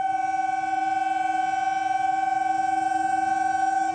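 Horn of an approaching electric local train sounding one long, loud, steady blast. Its pitch steps down slightly near the end.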